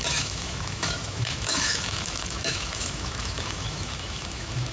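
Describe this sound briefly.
Popcorn kernels popping in hot oil under a glass-lidded pan: sharp, irregular pops over a frying sizzle.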